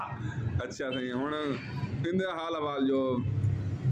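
A man's voice in long, drawn-out stretches that rise and fall in pitch, half-spoken, half-sung.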